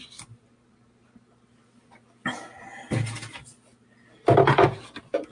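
Handling of plastic cutting plates and die-cutting platform: a few soft rustles and knocks as the plate sandwich is assembled, then a sharp clatter about four seconds in, the loudest sound, as a plate is set down.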